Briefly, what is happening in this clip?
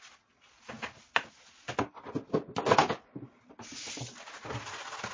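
Dishwashing at a kitchen sink: plastic containers and a plastic cutting board knocking and clattering against the sink, with the tap running in several long stretches.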